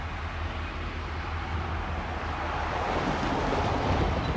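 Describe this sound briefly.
Diesel-electric road-switcher locomotive approaching slowly.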